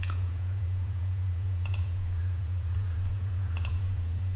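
A computer mouse clicking: two clicks close together at the start, one about two seconds in and one near the end, over a steady low electrical hum.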